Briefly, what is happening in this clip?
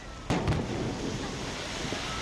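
Aerial fireworks shells bursting.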